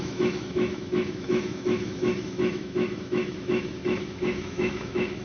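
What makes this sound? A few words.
model train sound unit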